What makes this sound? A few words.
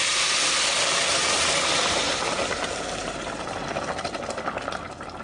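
sizzling water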